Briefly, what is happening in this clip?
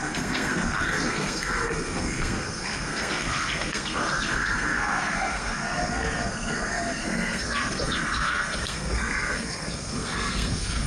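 Crows cawing repeatedly over faint outdoor ambience, with a few sharp clicks.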